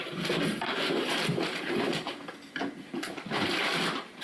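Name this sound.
cardboard box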